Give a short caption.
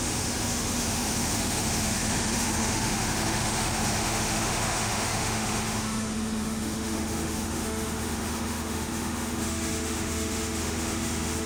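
Tractor-driven threshing machine running steadily while threshing chickpea plants: a constant engine drone under a dense hiss of machine noise.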